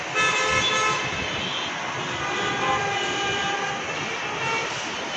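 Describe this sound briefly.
City traffic: a steady hum of vehicles with frequent car horns honking at varied pitches.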